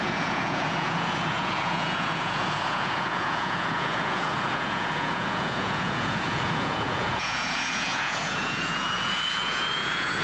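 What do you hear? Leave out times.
Twin General Electric F404 turbofan engines of Canadian CF-18 Hornet fighters taxiing: a steady, loud jet noise with a high whine that drifts slowly up and down in pitch.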